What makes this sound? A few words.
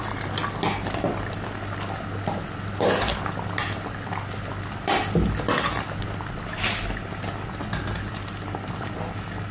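spoon and pot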